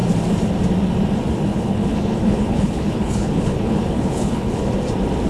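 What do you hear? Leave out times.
Shinkansen train rumbling, heard from inside the passenger cabin as the train starts moving and gathers speed.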